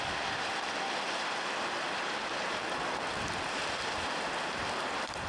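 Steady rush of sea surf breaking on the shore, with a little wind.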